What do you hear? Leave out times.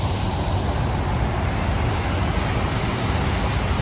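Steady wind buffeting the microphone outdoors: an even rushing noise with a heavy, fluttering low rumble and no distinct events.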